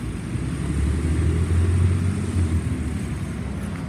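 Mack LEU rear-loader garbage truck's engine rumbling low, growing louder about a second in and easing off near the end as the truck pulls away along the street.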